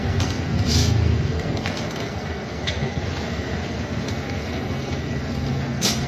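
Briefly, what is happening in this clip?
Double-decker bus in motion, heard from inside the lower deck.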